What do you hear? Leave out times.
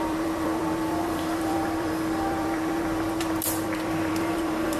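Scattered light clicks and taps of a screwdriver and plastic laptop parts being handled, over a steady hum.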